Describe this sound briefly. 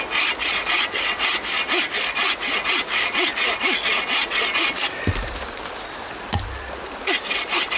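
A hand saw cutting through a dead tree trunk in runs of quick back-and-forth strokes, stopping now and then, with a few dull knocks between runs.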